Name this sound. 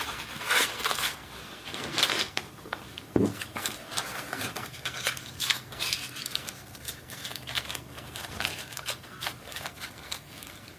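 crepe paper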